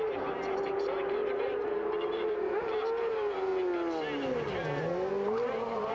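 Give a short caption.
Racing sidecar outfits at full race speed, their engines revving hard. The engine notes sweep up and down with gear changes, and drop sharply each time an outfit passes close by, several times over.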